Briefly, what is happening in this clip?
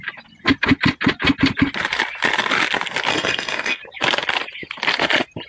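Hand tools and metal engine parts clicking and rattling while a Yamaha RX100's engine is worked on. Starts with a run of rapid clicks.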